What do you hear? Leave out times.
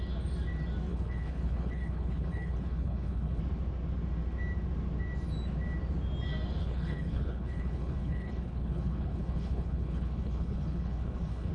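Articulated city bus idling at a standstill, a steady low engine rumble heard from inside the cabin.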